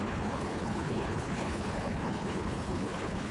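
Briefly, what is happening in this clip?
Steady low hum under an even rushing noise: the ambience on the deck of the AIDAblu cruise ship, with no separate event standing out.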